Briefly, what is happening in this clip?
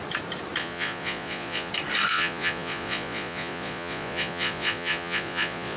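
Flat paintbrush dabbing and stroking ink onto the side of a plastic model boxcar.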